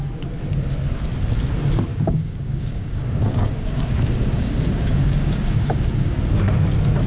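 Large-hall ambience: a steady low rumble with background murmur, and a few scattered clicks from a MoYu AoShi WR M 6x6 speedcube being turned during a solve.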